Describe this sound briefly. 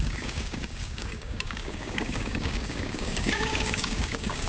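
Orbea Rise mountain bike rolling along a trail, its tyres crunching over dirt and stones and the bike rattling over bumps, with a constant rushing of wind on the microphone.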